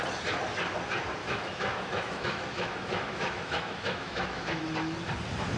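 Steam locomotive chuffing as it pulls away, its exhaust beats coming about three a second and growing fainter as it draws off.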